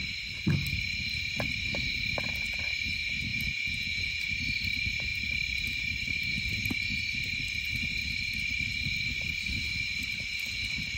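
Fire burning in a Solo Stove Bonfire pit: a low rumble of flames with scattered crackles and pops, the loudest about a second in. A steady high-pitched whine runs underneath throughout.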